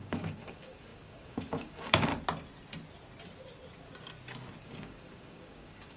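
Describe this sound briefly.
Wire bail handle of a cast iron Dutch oven, hung on a thin metal rod, clinking and tapping against the rod and the rim of a plastic tub as it is lowered into water and lifted again. About a dozen light metallic clicks.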